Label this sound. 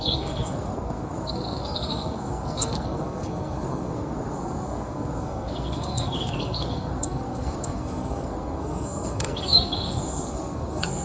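bird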